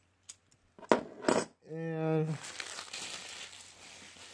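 Hard Beyblade parts clicking and clinking as they are set down on a pile of other Beyblade parts, with two sharper knocks about a second in, followed by softer handling rustle.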